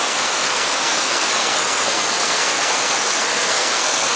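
Mountain stream cascading: a loud, steady, even rush of water with no breaks.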